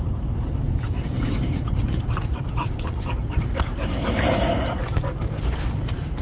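A large dog panting during play, louder for a moment about halfway through, with scattered small clicks.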